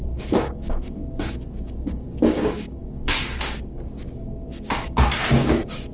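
A handful of short knocks, clicks and rustles of household items being handled, like a cupboard door or a container lid, spaced irregularly over a few seconds, with the two loudest close together near the end.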